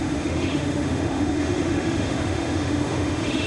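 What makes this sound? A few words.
deep frying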